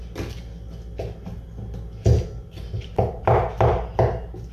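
Kitchen knife chopping through a block of soft white brined cheese, the blade knocking on a wooden cutting board. A few light taps first, then from about two seconds in a run of firm chops, roughly three a second.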